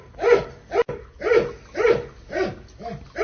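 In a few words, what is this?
dog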